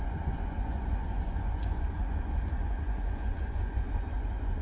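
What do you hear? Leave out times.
Two Maine Central diesel-electric locomotives pulling a cut of tank and container cars away during yard switching, their engines running with a deep, steady rumble.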